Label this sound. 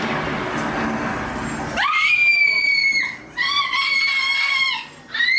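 scream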